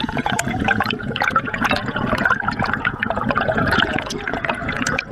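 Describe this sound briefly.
Scuba regulator underwater.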